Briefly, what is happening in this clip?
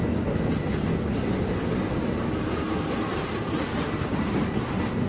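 Intermodal freight train of truck trailers on flatcars rolling past at speed: a steady, loud rumble of wheels on rail with clickety-clack from the rail joints. A thin, steady high-pitched tone runs over it.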